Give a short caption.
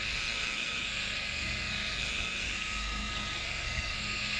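Electric rotary polisher with a wool pad buffing car paint to remove 1500-grit wet-sanding marks.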